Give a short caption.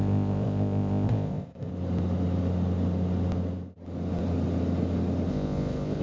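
Steady drone of a high-wing light aircraft's engine and propeller heard from inside the cabin.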